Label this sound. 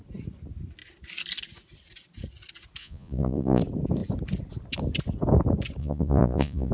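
microphone noise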